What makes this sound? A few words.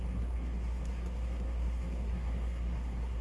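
engine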